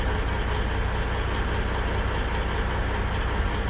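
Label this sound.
truck engine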